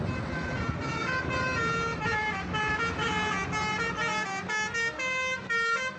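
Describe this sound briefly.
Telolet horn on a tour bus: a multi-tone air horn playing a fast, repeating tune of stepped notes, loudest as the bus passes close, over the noise of road traffic.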